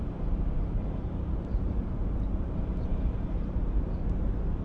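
Steady low outdoor background rumble, with a few faint short high ticks scattered through it.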